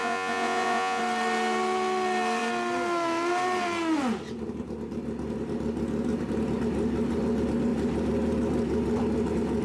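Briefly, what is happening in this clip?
Drag-racing motorcycle engine held at high, steady revs during a burnout.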